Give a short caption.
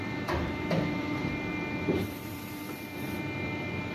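Plastic injection moulding machine running with a steady hum.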